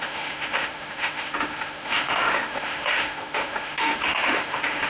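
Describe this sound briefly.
Foam insulation sleeves on air-conditioner copper refrigerant pipes being handled and slid back over the pipes. They make soft, scattered rustling and scraping sounds.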